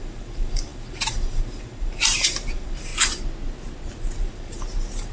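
About half a dozen short, sharp clicks and taps, spread irregularly, from a small plastic acrylic-paint tube being capped and craft supplies being handled on a table.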